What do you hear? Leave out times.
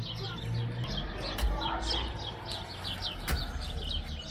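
A mattock chopping into packed dry earth, with repeated dull strikes as the soil is broken up, while small birds chirp throughout.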